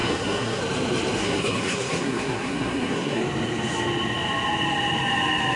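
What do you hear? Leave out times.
JR West electric suburban train running past the platform: wheels rumbling on the rails under a steady electric motor whine that falls slowly in pitch as the train slows.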